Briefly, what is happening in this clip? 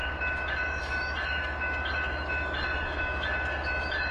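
BNSF diesel freight locomotives rumbling as the train slowly gets under way, with a bell ringing steadily over them.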